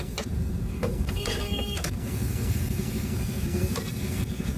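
Onions and spices sizzling on a large flat griddle, with a few sharp clacks of a metal spatula against the griddle, over a steady low rumble.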